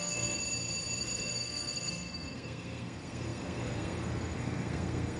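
Steady hum and noise of running shop machinery, with a high-pitched whine of several tones that fades away over the first two to three seconds.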